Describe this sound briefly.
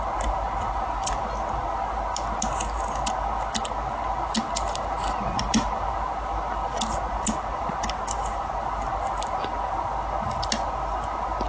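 Lock pick and tension wrench working the pin tumblers of a brass Yale lock cylinder: scattered small metallic clicks, a few louder than the rest, as the pins are lifted and set one at a time. A faint steady hum lies under them.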